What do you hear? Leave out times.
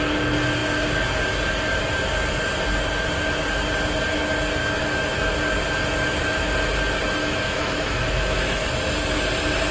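Multi-spindle CNC wood lathe turning wooden furniture legs: a steady machine hum with a whine, plus a high rushing noise as the cutters shave the spinning wood.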